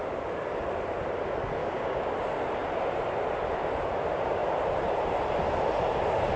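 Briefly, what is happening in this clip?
Car-transporter freight train hauled by a pair of DB class 185 electric locomotives, rolling round a curve and passing close, its wheel noise growing steadily louder.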